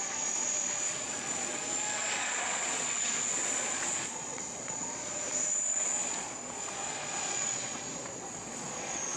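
Align T-Rex 500 radio-controlled helicopter flying overhead: a steady high whine from its electric motor and drive gears, slightly wavering in pitch, over a rotor whoosh that swells about two and a half seconds in.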